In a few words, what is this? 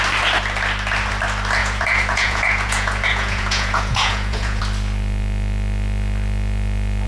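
congregation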